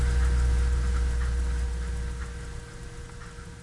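Felt-tip marker strokes on a whiteboard, faint and intermittent, as letters are written. Under them runs a low rumble that fades away about three seconds in, with a faint steady hum.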